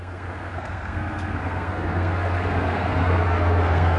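A steady low rumble with a hiss over it, growing gradually louder across the few seconds, of the kind a running vehicle engine makes.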